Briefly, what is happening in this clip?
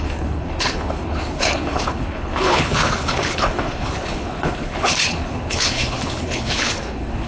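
Footsteps and handling noise in a small, bare room: scattered quiet clicks, scuffs and knocks.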